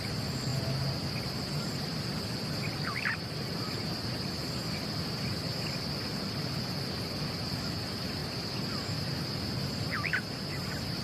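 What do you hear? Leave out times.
Steady, high-pitched insect chorus running without a break.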